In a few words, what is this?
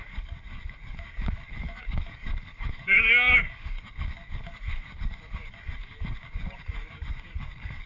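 footsteps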